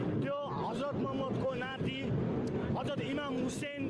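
A man's voice shouting loudly in short, rising-and-falling phrases, over the steady noise of a crowd in the street.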